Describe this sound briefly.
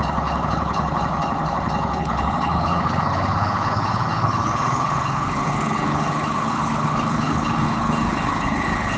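Budd rail diesel car running close by.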